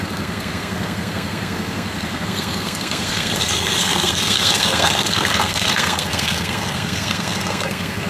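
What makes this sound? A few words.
pouring water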